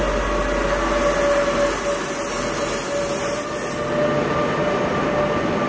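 DB Class 146 electric locomotive hauling InterCity 2 double-deck coaches slowly past: train running noise with a steady hum and a high whine that fades out about three and a half seconds in as the locomotive goes by, leaving the coaches rolling past.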